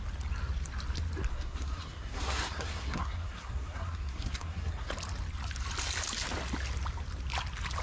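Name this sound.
waves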